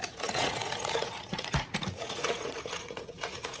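Ice cubes poured from a plastic container into a plastic tumbler of drink, clattering and clinking in a steady run.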